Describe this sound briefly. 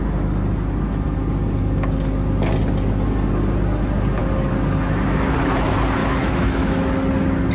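Dynapac SD2500CS asphalt paver's diesel engine running steadily at idle.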